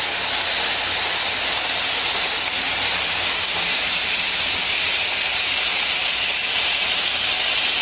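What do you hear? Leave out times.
Bachmann HO-scale model train running along its shelf track: a steady whirring hiss with a few faint ticks.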